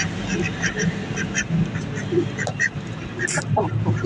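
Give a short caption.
Budgerigars chattering.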